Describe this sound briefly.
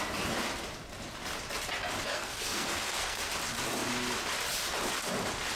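Cardboard and packing material rustling and scraping as a long cardboard shipping tube is pulled out of a cardboard box, with a few knocks of the tube against the box.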